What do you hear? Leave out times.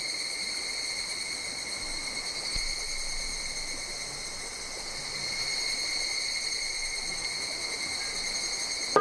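Steady, high-pitched chorus of insects chirring without a break.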